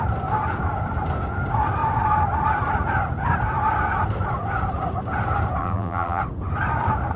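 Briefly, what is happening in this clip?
Blizzard wind blowing hard and steadily, with a wavering, whistling howl over a low rumble of gusts.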